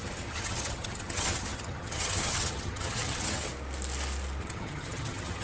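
Clear plastic wrapping film crinkling and rustling in irregular bursts as hands pull it off a kettle, over a steady low hum.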